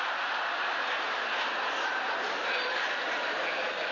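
Large audience laughing and applauding together, a dense, steady wash of clapping and laughter.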